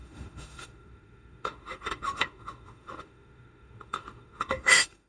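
Handling noise as the metal cover plate is fitted onto a Cadillac air-conditioning power servo: irregular scrapes and light clicks of metal on metal and on cardboard, with a sharper clatter about four and a half seconds in.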